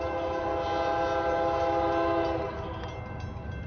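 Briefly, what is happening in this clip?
Union Pacific diesel locomotive's air horn sounding a long, a short and a long blast for a grade crossing, over the rapid ticking of the crossing bell.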